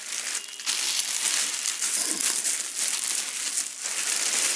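Plastic courier mailer bag and bubble wrap crinkling continuously as hands pull a bubble-wrapped box out of the slit-open bag.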